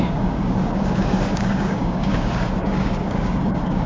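A steady low hum, with faint soft rustling of fabric as the lace-covered lampshade is turned by hand.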